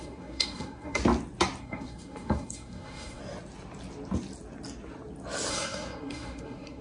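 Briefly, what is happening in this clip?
Eating sounds: chewing of buffalo meat and rice, with fingers mixing rice on a metal plate and irregular short clicks of plate and spoon.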